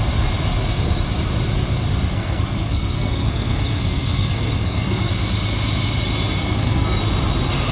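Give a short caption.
Diesel locomotives of a freight train running under power, a steady low engine drone. Eastbound at Keene, the train is climbing the grade toward Tehachapi, so the engines are working hard.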